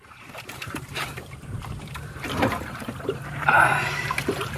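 Knocks and handling noise on a wooden outrigger boat as a speared barracuda is hauled in over the side, with a short rush of water-like noise about four seconds in, over a steady low hum.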